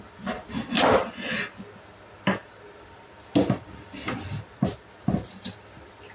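Kitchen knife cutting through grilled chicken breast and knocking on a plastic cutting board: about ten irregular taps, the loudest about half a second in.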